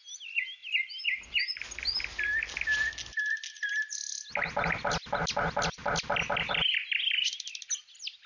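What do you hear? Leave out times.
Songbirds chirping and trilling in quick, high phrases.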